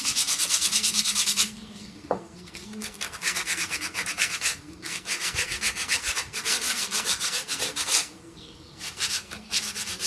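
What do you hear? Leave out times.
Sandpaper rubbed back and forth by hand over wood, a dry scratching in quick strokes.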